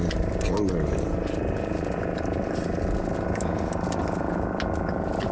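Steady low hum of a boat engine running, with a short burst of a man's voice about half a second in and a few light clicks and knocks.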